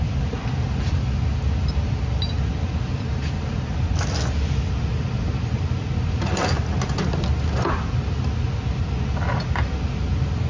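Scattered small metallic clicks and clinks from handling the stripped FX Wildcat MK3 air rifle action, with a cluster of clicks in the middle and one sharp click about eight seconds in, over a steady low hum.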